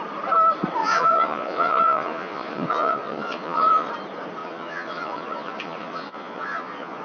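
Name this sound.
crow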